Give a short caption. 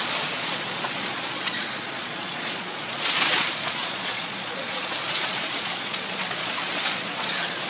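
Steady outdoor background hiss.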